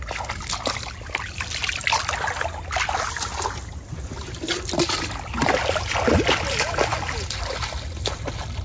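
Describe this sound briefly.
Muddy water splashing and sloshing as it is scooped and poured with a metal bowl in a shallow pool.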